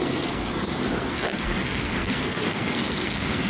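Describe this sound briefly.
Steady rain falling.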